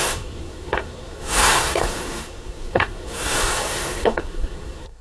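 Paintbrush strokes swishing across paper, three long strokes about a second each. Short sharp ticks come roughly once a second throughout.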